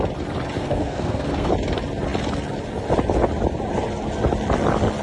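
Erupting volcanic cone spurting lava: a loud, rough rumbling roar broken by frequent irregular bursts.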